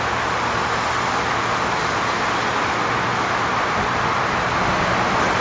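Steady mechanical whir over a low hum as a 1926 Peter Witt streetcar is turned on a turntable. A second, slightly higher hum joins near the end.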